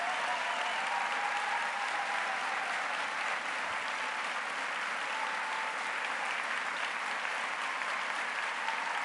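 Large audience applauding steadily, with a few faint voices calling out over the clapping.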